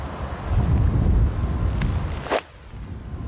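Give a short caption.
Low gusting wind noise on the microphone.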